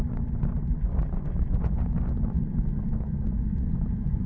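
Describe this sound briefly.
Wind rushing over a bike-mounted camera's microphone on a fast road-bike descent, with heavy road rumble, a steady low hum and many small knocks from the road surface.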